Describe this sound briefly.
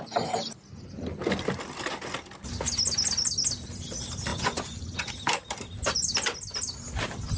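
A Ridgid R4513 jobsite table saw on its wheeled folding stand being tilted and rolled: the steel stand rattles and clanks in a string of knocks.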